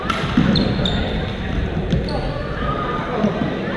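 Badminton play on a sports-hall court: a sharp racket hit on the shuttlecock early on and a fainter one about two seconds in, with short shoe squeaks and footfalls on the court floor, over a steady babble of voices echoing in the hall.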